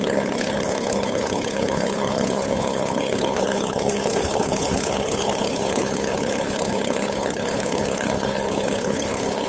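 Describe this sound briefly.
Small boat's engine running steadily as the fiberglass skiff moves along.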